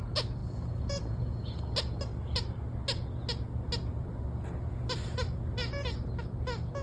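Squeaky soccer-ball dog toy squeaking as a dog chews it: a dozen or so short, high squeaks spread through, with a few quick stuttering runs of squeaks about five to six and a half seconds in.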